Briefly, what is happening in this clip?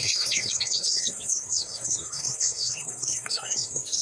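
Baya weavers at a nest colony chattering: a dense, unbroken chorus of rapid high chirps.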